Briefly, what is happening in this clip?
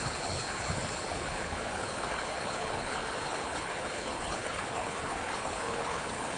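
Steady hiss of heavy rain together with fast-flowing floodwater running down a street.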